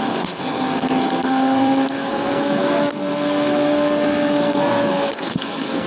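Steady machine hum with a faint tone that slowly rises and falls. A few sharp clicks land over it.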